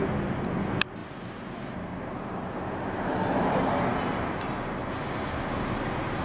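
Steady outdoor background noise with a low rumble, like passing traffic. A sharp click comes about half a second in, after which the noise drops and slowly builds back up; a fainter click comes near the end.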